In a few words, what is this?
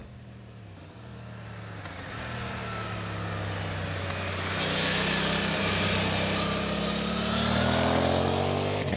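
motorcycle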